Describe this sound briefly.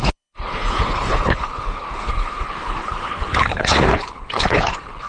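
Sea water sloshing and washing around a camera held at the waterline by a wader in the surf, with wind on the microphone.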